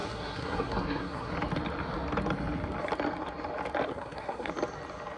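Motorised LEGO train rolling past on plastic track and moving away: a steady rumble of wheels with scattered sharp clicks.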